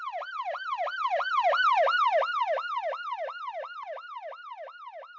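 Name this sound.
siren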